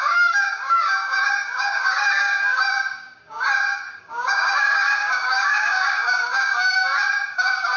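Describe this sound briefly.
A handheld goose call blown to imitate geese.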